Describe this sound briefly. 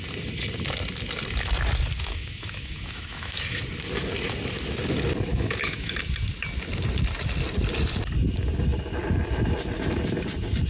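Whole spices crackling and sizzling in hot oil in a steel pot, the tempering of a dal tadka: an irregular patter of small pops over a low steady rumble.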